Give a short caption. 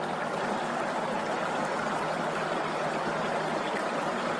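Steady outdoor background hiss, even throughout, with no distinct calls or knocks.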